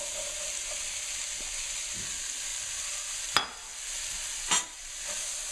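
Diced onions sizzling as they go into hot oil and fried spices in a saute pan, a steady hiss. A few sharp knocks against the pan come through it, the loudest near the end.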